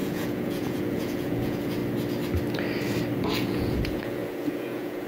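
Felt-tip marker writing on paper: faint scratchy strokes, with a few small ticks of the tip on the page around the middle.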